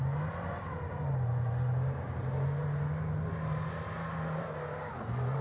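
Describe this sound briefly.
Off-road 4x4 vehicle engine revving.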